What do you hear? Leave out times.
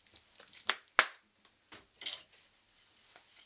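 Irregular kitchen prep sounds.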